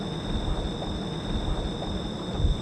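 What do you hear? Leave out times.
Night insect chorus: a steady high-pitched buzz from insects over a low, rumbling background noise.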